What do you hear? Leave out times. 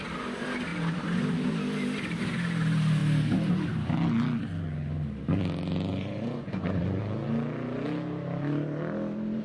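Rally cars passing one after another on a tarmac stage, their engines revving hard. The engine pitch climbs and falls again and again.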